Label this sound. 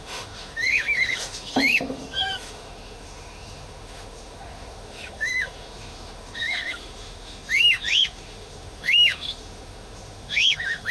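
cockatiel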